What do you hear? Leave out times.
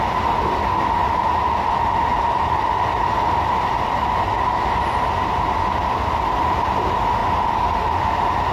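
Cabin running noise of an SMRT C151A metro train travelling at a steady speed: a constant rush of wheels on rail with a steady mid-pitched tone over it. The pitch and loudness stay even, with no speeding up or braking.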